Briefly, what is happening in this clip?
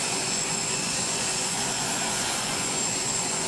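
A jet aircraft running on the ramp: an unchanging rushing noise with several steady whining tones over it.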